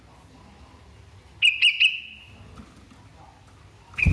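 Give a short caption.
Sooty-headed bulbul (kutilang) calling in four short outbursts of quick, clear whistled notes, in groups of two or three.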